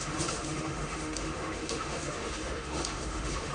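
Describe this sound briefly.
Water running steadily from a faucet into a sink basin.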